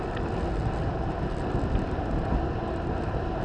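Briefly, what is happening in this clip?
Steady wind noise on the microphone and tyre roar from a mountain bike descending a paved road at speed.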